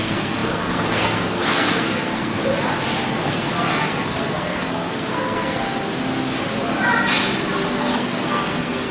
Suchsdorf, Kiel, Deutschland - Supermarket
Walking though the aisles of a supermarket, different sounds, people, bone saw at the butcher
iPhone 6s plus with Shure MV88 microphone
4 March, 16:57